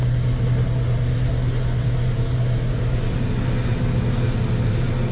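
John Deere combine running at work, a steady low hum with an even hiss over it.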